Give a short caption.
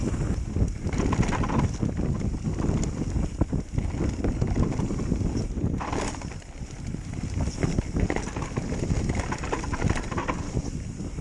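Mountain bike descending a dirt trail: wind buffeting the camera's microphone, knobby tyres rolling over dirt and the bike rattling over bumps, with sharp knocks throughout.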